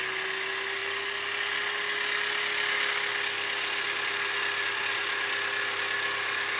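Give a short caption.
Electric jigsaw running steadily, its blade cutting along a curved line through a wooden board: a steady motor whine under the rasp of the reciprocating blade in the wood.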